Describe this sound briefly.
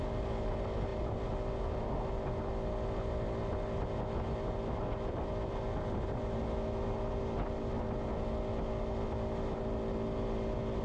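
Yamaha XSR125's 125 cc single-cylinder four-stroke engine running steadily at cruising speed under heavy wind noise.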